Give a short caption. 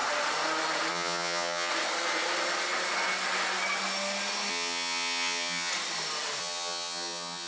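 A few knocks as the blender jar and lid are handled.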